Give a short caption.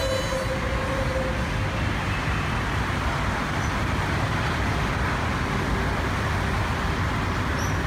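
Steady road traffic on a busy multi-lane avenue, with cars and motorbikes passing.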